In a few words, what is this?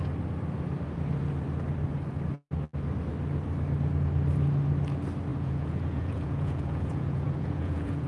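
ferry engine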